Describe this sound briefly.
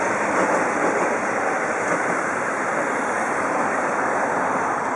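Commuter electric train passing on an elevated line.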